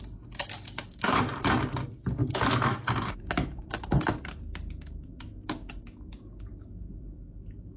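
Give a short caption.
Ice cubes clinking as they are dropped one at a time into a drinking cup. After a brief silent gap comes the rustle of a snack pouch and crunchy dalgona coffee candy pieces being dropped onto the drink.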